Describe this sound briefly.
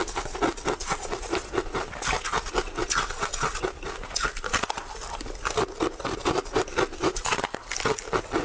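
Close-miked biting and chewing of a brittle bitter-buckwheat crisp cake: a dense, unbroken run of crunching and crackling.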